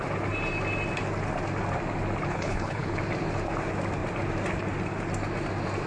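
Pot of mutton curry with potatoes boiling vigorously: a steady bubbling hiss with a low hum underneath and a few faint light taps. It cuts in after about half a second of silence.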